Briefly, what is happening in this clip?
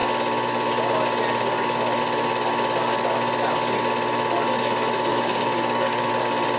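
Film projector running: a steady mechanical clatter and whir from the film transport, with an unchanging hum-like tone.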